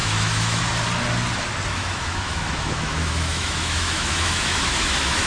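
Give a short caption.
Road traffic on a rain-wet street: buses and cars passing with a low engine rumble and tyres hissing on the wet road.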